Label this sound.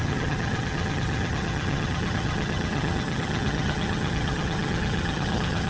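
tractor engine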